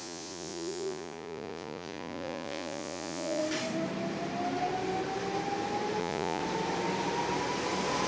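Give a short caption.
Tokyu 8000 series electric commuter train pulling out of the station, its traction motor whine rising steadily in pitch as it accelerates, over the rumble of the moving cars. It grows louder as the train gathers speed.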